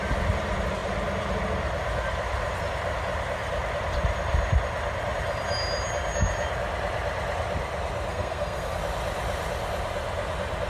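Two coupled Kinuura Rinkai Railway KE65 diesel locomotives passing slowly, their engines running with a steady drone and low rumble. A few short thumps stand out around the middle.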